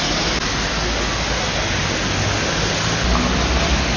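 Steady outdoor street noise, a hiss-like haze of distant traffic with faint voices, and a low rumble that grows louder near the end.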